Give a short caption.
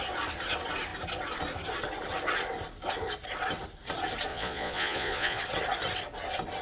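Spoon stirring and scraping around a metal saucepan, mixing gritty cinnamon sugar into melted butter and brown sugar.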